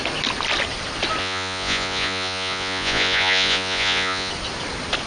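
Small water splashes and ticks around a small boat, irregular and scattered over a quiet background, with a few sharper ones standing out.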